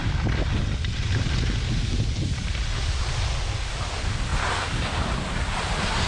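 Wind rushing over a skier's camera microphone during a downhill run, a steady low buffeting, with the scrape of skis on packed snow swelling twice near the end.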